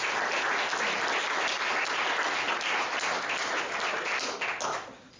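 An audience applauding, a dense steady clapping that dies away about five seconds in.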